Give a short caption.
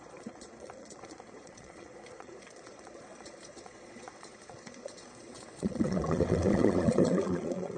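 Scuba diver breathing through a regulator underwater.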